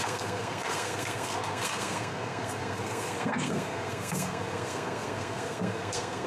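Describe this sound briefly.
Scattered knocks and clatters of kitchen things being handled and set down, about eight separate knocks.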